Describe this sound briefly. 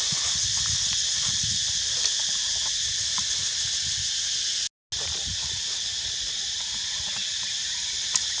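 Steady, shrill insect chorus over a low rumble.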